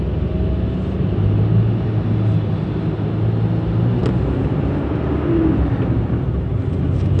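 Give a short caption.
Steady low hum of a car's engine and tyres on the road, heard from inside the cabin while driving in traffic.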